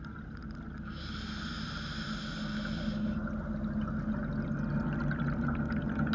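Underwater sound of scuba diving: a steady low hum with bubbling water, and a hiss lasting about two seconds near the start.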